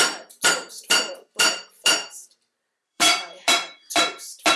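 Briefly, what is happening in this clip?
Wooden spoons used as drumsticks beating a home-made kitchen drum kit of metal pans and a colander, each strike ringing briefly.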